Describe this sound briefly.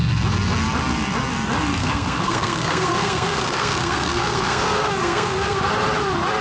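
A column of motorcycle engines running at low speed, with repeated rises and falls of revs.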